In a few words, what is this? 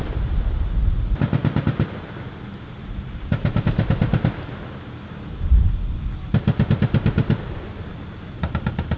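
machine gun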